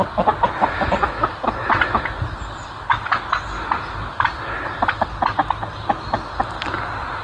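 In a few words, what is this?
chicken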